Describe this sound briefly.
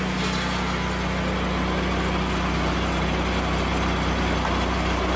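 Lucas swing-blade portable sawmill running, its engine holding a steady note under load as the circular blade saws lengthwise along a log.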